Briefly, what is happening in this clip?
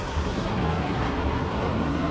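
A small, rocky mountain stream rushing over boulders and little cascades, a steady full hiss of water.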